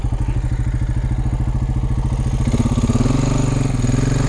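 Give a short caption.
Vehicle engine running steadily under way.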